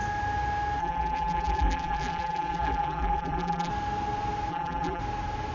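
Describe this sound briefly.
Civil-defence warning siren sounding one steady, unbroken tone during a siren test; in Germany a steady tone like this is the all-clear signal.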